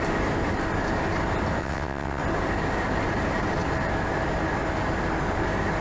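Steady engine drone and road noise heard inside a vehicle's cab while it drives along at a constant speed, with no change in pitch or level.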